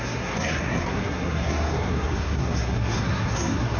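Steady low rumble of a vehicle or nearby traffic, with a few short crunchy clicks of onion rings being chewed.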